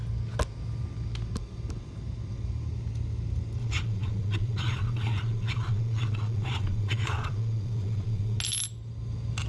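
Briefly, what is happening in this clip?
Hands handling a model truck's aluminium fuel-tank housing and a battery pack: scattered small clicks, taps and scrapes.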